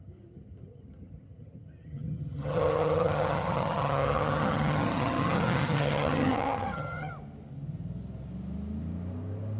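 Ford F-150 pickup doing a burnout: the engine revs up about one and a half seconds in, then the spinning rear tire screeches loudly on the pavement for about four and a half seconds and cuts off suddenly. The engine keeps running and revving up and down afterwards.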